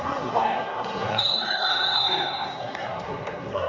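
Voices and basketball bounces echoing in a sports hall; about one and a half seconds in, a referee's whistle sounds one steady high blast of just under a second, over a shout.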